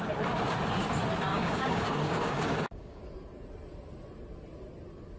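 Passenger chatter over the running noise inside an old wooden-seated railway carriage, cut off abruptly about two and a half seconds in. A quieter, steady low rumble of an underground metro station follows.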